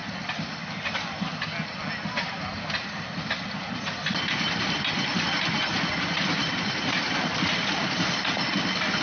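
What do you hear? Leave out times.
Outdoor ambience of indistinct voices and a running engine.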